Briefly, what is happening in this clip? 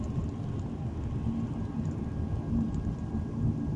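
Steady low rumble of a car's engine and tyres on the road, heard from inside the cabin while driving.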